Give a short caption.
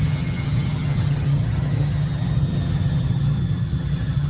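Boeing 747's four jet engines at takeoff thrust: a loud, steady roar with a deep rumble underneath and high whines that slowly fall in pitch.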